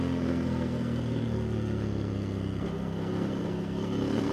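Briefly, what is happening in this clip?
Honda Africa Twin's parallel-twin engine pulling on the road. The revs rise and drop again several times.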